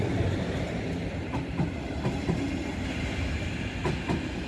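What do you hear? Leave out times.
Passenger train hauled by an electric locomotive running through a station.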